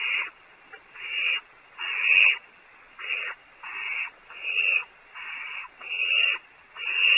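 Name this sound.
barn owl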